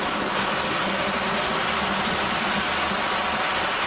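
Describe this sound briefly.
00 gauge model trains running along the layout's track.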